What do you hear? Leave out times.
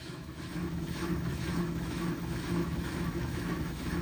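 LG WT7800 top-load washer's drum spinning at speed in the final spin of a tub-clean cycle.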